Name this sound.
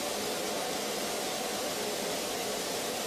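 steam locomotive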